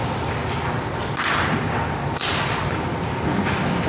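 Two sharp snaps about a second apart, near the middle: a large communion wafer, the priest's host, being broken at the fraction of the Eucharist.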